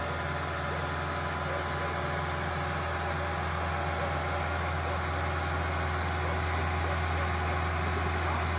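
Diesel engine of a Kubota crawler rice combine harvester running steadily with an even low hum while the machine creeps forward, growing slightly louder toward the end.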